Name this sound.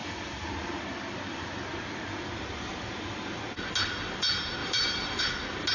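torch and anvil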